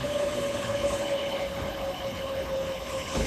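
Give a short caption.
Kintetsu 23000 series Ise-Shima Liner braking into a station: the whine of its Mitsubishi GTO VVVF inverter falls steadily in pitch as the train slows, over wheels clacking across rail joints.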